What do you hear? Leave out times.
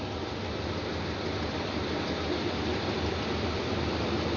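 Diesel-electric locomotives of an express passenger train rolling slowly past along the platform as the train pulls in.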